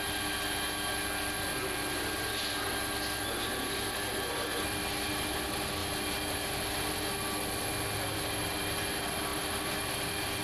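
A steady mechanical hum of several constant tones over a hiss, unchanging in level, with a faint tap about two and a half seconds in.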